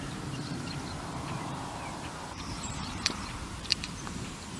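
Distant rolling thunder as a faint, steady low rumble, with a brief bird chirp and two small sharp clicks a little past the middle.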